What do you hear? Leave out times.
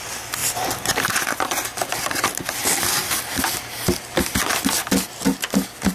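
Close handling noise of a small plastic toy figure and the camera: rustling, scrapes and knocks against the microphone.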